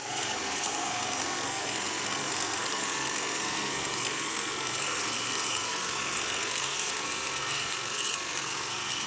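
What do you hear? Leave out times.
Small tractor engine running steadily under load as it pulls a moldboard plow through garden soil.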